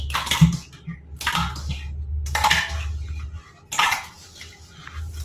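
Steel bowl scraped by hand and knocked against the mouth of a clay pot as thick buffalo curd is emptied into it for churning: a handful of short scraping clinks, about one a second.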